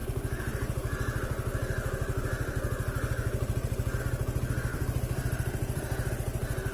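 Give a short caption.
TVS Apache RTR 180's single-cylinder engine running steadily at low speed.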